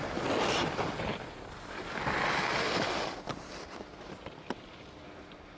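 Skis carving on packed snow: a hissing swish of the edges through a turn about half a second in, and a longer, softer one around the middle, with a few sharp clicks afterwards.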